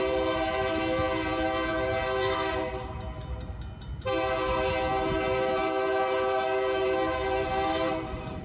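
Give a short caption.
ALCO C420 diesel locomotive sounding its horn in the grade-crossing pattern: two long blasts, one short and a final long one. After the horn stops, the locomotive's 12-cylinder ALCO 251 diesel engine is heard rumbling as it rolls past.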